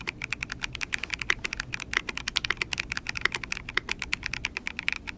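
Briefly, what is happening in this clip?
Fast, continuous typing on a Monstar Aqua 67 mechanical keyboard with a transparent housing: a rapid, unbroken stream of keystroke clicks.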